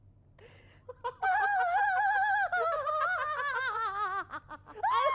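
A person's long, high-pitched wavering squeal in laughter, slowly falling in pitch, followed near the end by shorter squeals that rise in pitch.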